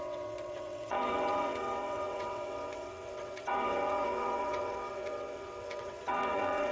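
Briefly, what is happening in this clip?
Girod octagonal wall clock striking on its gongs.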